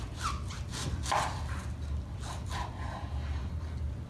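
Kitchen knife slicing through an onion and meeting a wooden cutting board: a handful of separate cuts, the sharpest about a second in.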